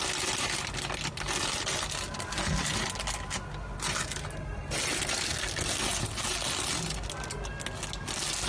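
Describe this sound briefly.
Clear plastic packaging bags crinkling in irregular bursts as the bagged rear-view camera and coiled cables are handled, with a few short quieter pauses.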